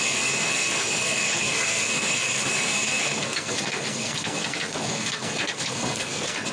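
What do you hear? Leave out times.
Old Ruston stationary diesel engine running steadily, driving the belt of a wood saw, with a dense, even clatter of rapid knocks.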